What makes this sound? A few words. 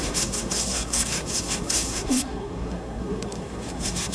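toothbrush scrubbing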